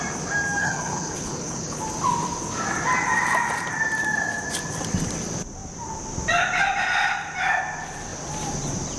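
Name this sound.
rooster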